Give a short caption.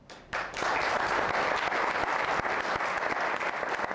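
Audience applauding: a brief lull.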